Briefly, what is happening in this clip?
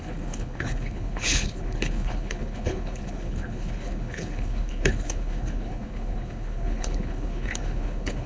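A person chewing mouthfuls of rice and pork curry close to the microphone, with many small wet mouth clicks and a few louder ones. The soft squish of rice being mixed by hand on the plate runs under it.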